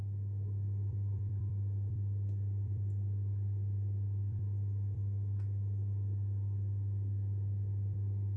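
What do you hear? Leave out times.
Steady low hum throughout.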